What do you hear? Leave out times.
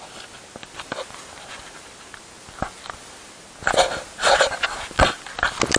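Footsteps scuffing on gravelly dirt with knocks and rubbing from a hand-held camera as its holder walks.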